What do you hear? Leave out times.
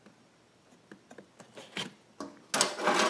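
A small hose clamp being worked onto a 3/16-inch rubber fuel hose by hand with a small tool.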